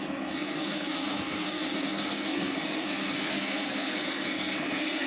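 Wood lathe running while a turning tool cuts a spinning walnut blank: a steady motor hum under an even hiss of cutting.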